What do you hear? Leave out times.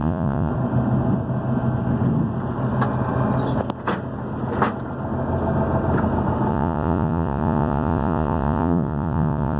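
Car-hauler truck's diesel engine idling steadily.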